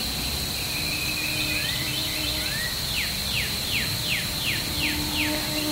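Outdoor field ambience: a steady high insect drone, with a songbird giving a quick series of about seven down-slurred whistled notes, roughly three a second, in the second half. A faint low steady hum comes and goes twice.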